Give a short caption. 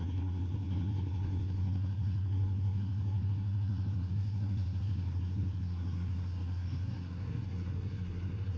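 ZCU-30 diesel-electric locomotive running under power as it pulls away, a deep steady engine throb.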